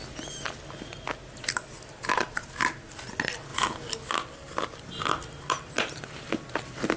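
Crispy fried chicken being bitten and chewed, with sharp, irregular crunches starting about one and a half seconds in.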